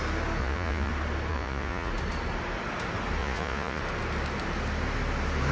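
Steady road traffic noise, vehicles running along a multi-lane road, with a continuous low rumble.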